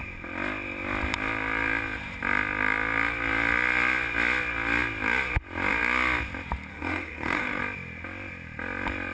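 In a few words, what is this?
motorcycle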